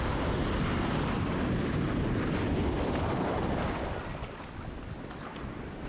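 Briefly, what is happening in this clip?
Ocean surf breaking and washing up the shore at the water's edge, swelling and falling away wave by wave, with wind buffeting the microphone.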